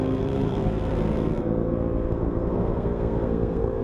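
Motor scooter engine running under way, its pitch rising slightly and then holding steady, with wind rumbling on the helmet-mounted microphone.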